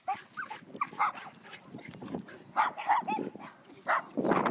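A dog barking in short, high-pitched yaps, about half a dozen, followed near the end by a burst of rushing noise.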